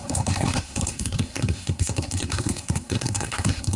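Typing on a computer keyboard: a fast, irregular run of faint key clicks.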